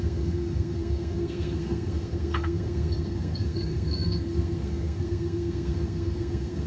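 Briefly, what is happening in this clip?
Steady rumble of a laboratory fume hood's ventilation, with a constant hum running through it. A few faint light clicks come and go over it.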